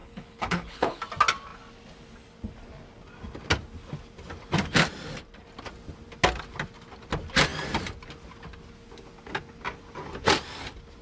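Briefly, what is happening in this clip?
Clicks and knocks of plastic dashboard trim being pried and handled.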